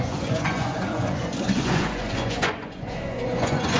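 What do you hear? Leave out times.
Clinks and knocks of metal bar tools and glassware as a cocktail is mixed: a jigger and a steel shaker tin tapping against each other and against glasses.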